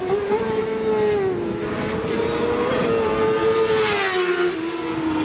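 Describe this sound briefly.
Racing sport motorcycles at high revs, a loud high-pitched engine note that wavers up and down in pitch.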